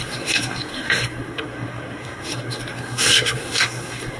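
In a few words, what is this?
handling noise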